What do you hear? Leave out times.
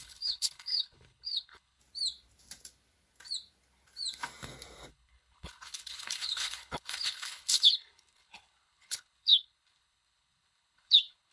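Young chicks peeping: short, high cheeps that fall in pitch, scattered irregularly, sometimes several in quick succession, with stretches of rustling.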